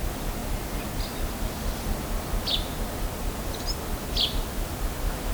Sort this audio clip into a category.
Sound effects > Animals